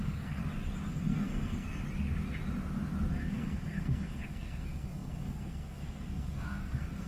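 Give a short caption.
Small songbirds chirping in the woods.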